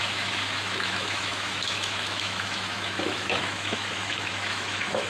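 Chicken pieces and sauce sizzling and bubbling steadily in a frying pan, with a few light clicks scattered through.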